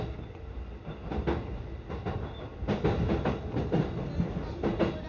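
E233 series electric train rolling slowly through station points, its wheels knocking irregularly over rail joints and turnout frogs over a steady low rumble.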